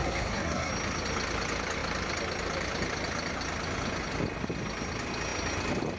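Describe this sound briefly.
Volvo B7RLE single-deck bus standing with its engine running, giving off a thin, high screeching over the steady running noise.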